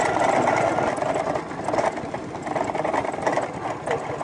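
Small motorcycle engine running under way, a fast even putter heard from the rider's seat. It eases a little from about one and a half seconds in.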